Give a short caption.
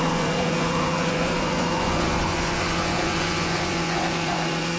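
Electric pressure washer running steadily, its motor and pump humming under the spray of the high-pressure water jet hitting wooden fence boards.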